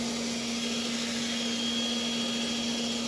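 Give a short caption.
Cordless drill spinning a flexible rotary brush rod through a dryer vent duct to clear a lint clog, with a vent-cleaning blower's steady drone underneath.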